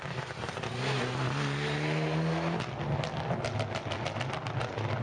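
A rally car's engine running hard, its note climbing briefly, followed in the second half by a rapid run of sharp cracks over the engine.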